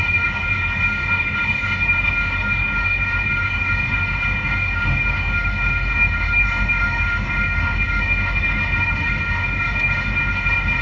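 Level crossing warning bell ringing continuously, a steady high repeating ring, over the low rumble of a diesel locomotive approaching slowly with a freight train.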